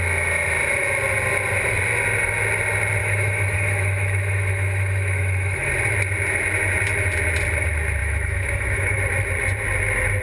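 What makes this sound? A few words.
car engine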